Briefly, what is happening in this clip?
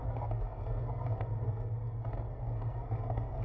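Bicycle tyres rolling on a concrete sidewalk, heard as a steady rumble through a handlebar-mounted camera along with wind on its microphone. A few small knocks come from bumps and joints in the path.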